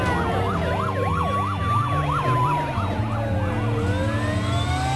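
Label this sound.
siren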